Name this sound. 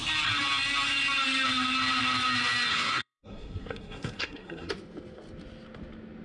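welding arc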